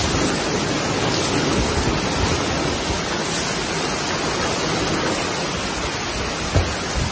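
Heavy monsoon rain pouring onto a paved lane, a steady hiss, with a few low thumps near the end.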